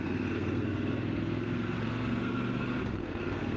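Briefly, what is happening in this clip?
Triumph Scrambler 1200 XC's parallel-twin engine idling.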